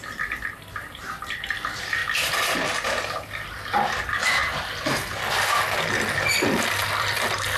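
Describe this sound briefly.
TONE Touch 03 brewer pouring hot water from its showerhead onto coffee grounds in a paper filter, over a steady low machine hum.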